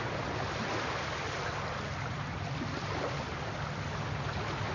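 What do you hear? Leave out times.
Surf on a rough, stormy sea.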